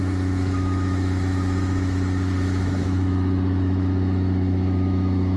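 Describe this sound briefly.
Diesel engine of a tracked asphalt paver running at a steady speed while the paver is loaded onto a lowboy trailer.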